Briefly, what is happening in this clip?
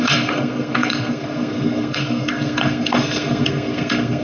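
Light, irregular clicks and taps of a screwdriver tip and wires against the plastic screw terminal block of a Carel IR33 temperature controller as it is handled, about eight in all.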